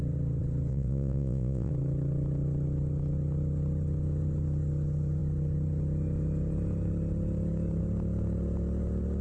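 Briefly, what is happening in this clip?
Yamaha MT-07 (FZ-07) 689 cc parallel-twin engine running under way.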